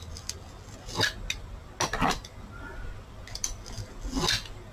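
A hand paint scraper worked across acrylic paint on paper: a handful of short scraping strokes, the loudest near the end.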